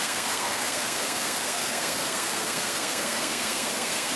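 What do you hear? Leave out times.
Overflow from a full lake rushing steadily over a stone spillway and down rock slabs: a constant, even rush of white water.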